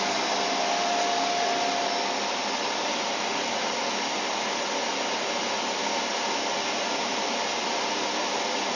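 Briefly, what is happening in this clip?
Pellet burner's blower fan running steadily at minimum speed, with a faint whine that comes and goes.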